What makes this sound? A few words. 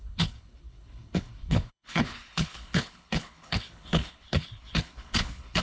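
digging pole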